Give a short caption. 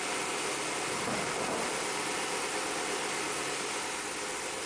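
A machine running steadily with a hum and a hiss.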